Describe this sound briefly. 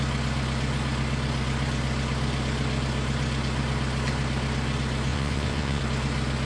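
1966 Massey Ferguson 165 tractor engine idling steadily and evenly, running again after standing unused for 14 years and being jump-started with cables.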